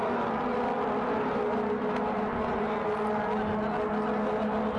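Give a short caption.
A steady engine drone holds one pitch.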